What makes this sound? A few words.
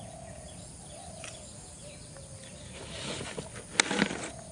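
plastic jar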